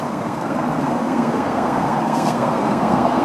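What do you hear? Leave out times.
Road traffic noise.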